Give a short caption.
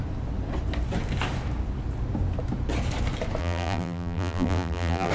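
Cardboard shipping carton and its paper packing being handled as it is opened: faint rustling and scattered taps and scrapes.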